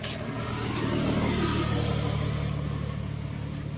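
A motor vehicle's engine humming steadily, growing louder for the first second or two and then easing off as it passes by.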